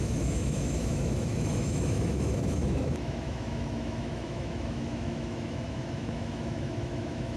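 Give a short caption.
Electric commuter train running, heard from inside the carriage: a steady rumble of wheels on the track.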